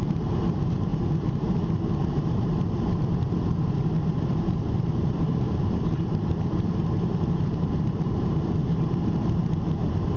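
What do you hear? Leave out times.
Steady low rumble of cabin noise inside a climbing Boeing 777-300ER: airflow over the fuselage and the GE90-115B turbofans at climb thrust, even and unchanging, heaviest in the bass.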